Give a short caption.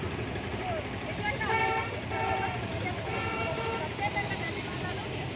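Indistinct chatter of people standing by a road, over passing traffic.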